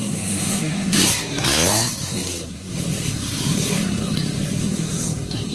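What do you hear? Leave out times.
Dirt bike engine revving as the bike rides past.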